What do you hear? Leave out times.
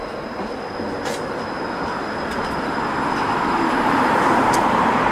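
A tram approaching along the track and pulling in beside the platform.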